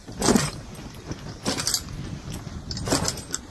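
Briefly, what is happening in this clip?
Dog sled running along a snowy trail behind a husky team: the runners and sled frame give irregular short scrapes and rattles over a low hiss.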